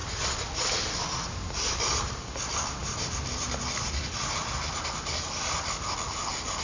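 A pen tip scratching across the raw canvas on the back of a stretched painting as a name and 'Z.T.' are written on it, in a run of short strokes.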